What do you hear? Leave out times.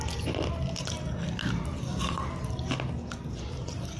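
Close-up crunching and chewing of pieces of a baked clay diya (earthen lamp), with irregular crisp crunches one after another.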